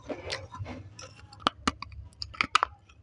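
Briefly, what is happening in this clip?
Pieces of broken baked-clay saucer being bitten and chewed close to a lapel microphone.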